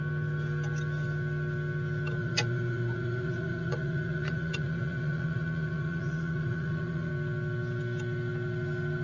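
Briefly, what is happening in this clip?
Surface grinder running steadily, with a constant motor and wheel hum and no grinding contact.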